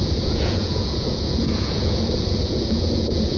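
Steady faint room tone of an empty carpeted room, a low even hiss with a single faint click near the end.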